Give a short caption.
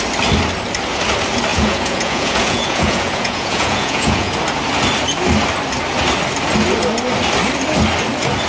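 Mechanical sedge-mat looms running.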